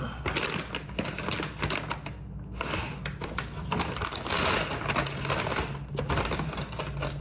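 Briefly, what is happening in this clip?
Takeout food packaging being handled and opened.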